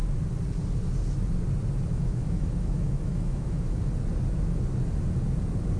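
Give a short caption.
Steady low road and tyre rumble inside a Honda Clarity's cabin as it drives along in electric (EV) mode, with no engine note.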